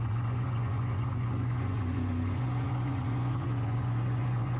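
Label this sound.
car engine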